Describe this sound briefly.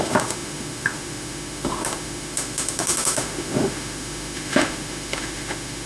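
Light clicks and taps of an ink bottle and its dropper cap being handled on a table.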